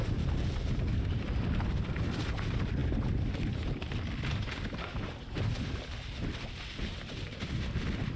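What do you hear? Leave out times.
Wind buffeting the microphone of a mountain biker riding fast downhill, a steady rumble, with tyres rolling over loose stones and dirt and many short clicks and clatters from the bike over rocks.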